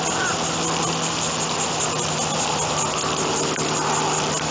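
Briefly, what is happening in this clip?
Pond-side outdoor ambience: a steady high insect trill over a low steady hum.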